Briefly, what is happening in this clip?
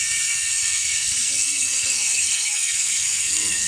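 Sword SWO2.3 rear freehub with six pawls, freewheeling as the rear wheel spins with the pedals still. Its pawls make a fast, steady ratcheting buzz.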